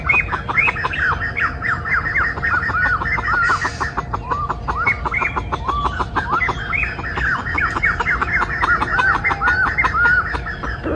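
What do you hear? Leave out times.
Birds calling.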